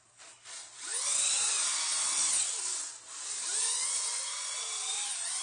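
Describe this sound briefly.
Duratrax Evader RC truck's electric motor whining, its pitch rising and falling as the truck spins donuts through standing water.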